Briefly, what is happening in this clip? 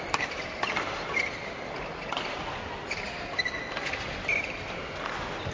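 Badminton arena ambience between points: crowd murmur with a few short squeaks of shoes on the court and scattered sharp taps.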